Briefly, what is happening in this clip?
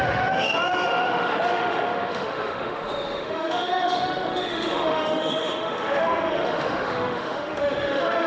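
Players' shouts and calls echoing in a large sports hall during an indoor futsal game, with the thuds of the ball being kicked.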